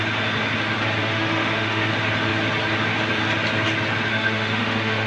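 A loud, steady droning hum with a rushing hiss, like a running machine or appliance, unchanging throughout.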